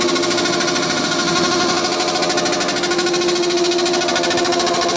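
Motorcycle engine idling steadily, with a fast, even pulse.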